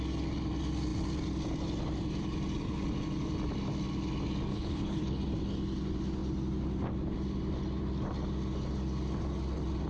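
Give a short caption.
A fishing boat's engine running steadily under way, a loud, even drone that holds one pitch.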